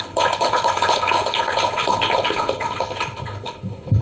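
Audience applauding, a dense patter of clapping that dies away near the end.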